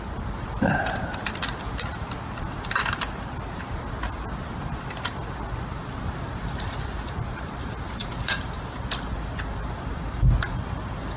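Scattered light clicks and taps of fingers handling the bucket and linkage of a model RC wheel loader, with a sharper click about three-quarters of the way through and a soft thump near the end.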